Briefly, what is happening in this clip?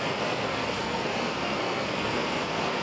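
Waterfall pouring in a wide curtain over a rock ledge and crashing into the pool below: a loud, steady rush of falling water.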